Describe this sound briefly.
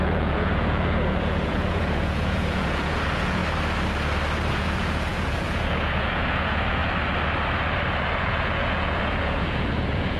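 Gyrocopter's engine and pusher propeller running steadily as it taxis across grass, with wind noise over the microphone.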